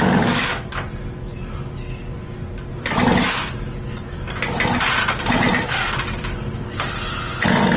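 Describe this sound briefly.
Poulan Pro two-stroke chainsaw, with its covers off, being pull-started: short bursts as the recoil starter cranks the engine, which does not settle into running.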